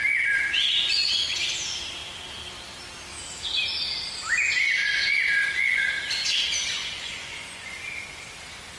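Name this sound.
bird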